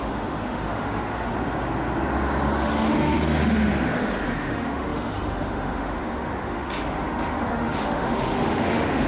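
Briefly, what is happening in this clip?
Two cars pass by.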